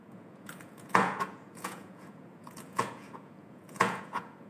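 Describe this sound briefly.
Kitchen knife slicing green chillies on a plastic cutting board: irregular sharp taps of the blade striking the board.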